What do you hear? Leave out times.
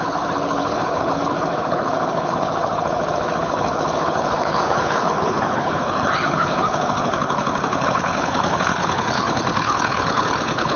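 Old farm tractor engines running steadily as a slow convoy of vintage tractors drives past.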